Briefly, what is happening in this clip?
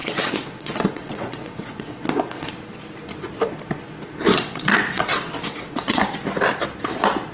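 Scissors cutting and hands tearing and crumpling the plastic shrink-wrap off a small cardboard box: irregular crinkling with scattered sharp snaps.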